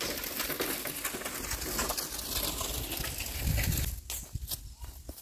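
A dove cooing, amid scattered light clicks and rustles.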